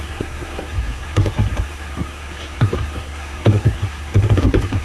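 Typing on a computer keyboard: irregular runs of keystrokes, with the busiest clusters in the second half.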